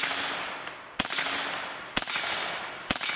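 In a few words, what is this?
rifle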